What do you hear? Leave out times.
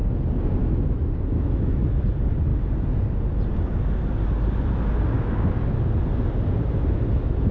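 A car being driven, heard as a steady low rumble of engine and road noise, with some wind on the microphone.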